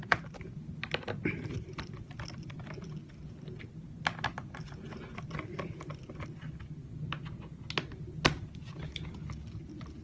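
Small screwdriver turning the captive screws in a Lenovo ThinkPad T450's plastic bottom cover, giving faint, scattered clicks and taps as the tip seats and turns in each screw, with a few sharper clicks spread through.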